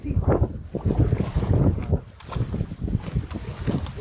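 Wind buffeting the microphone in irregular gusts, with uneven low knocks underneath.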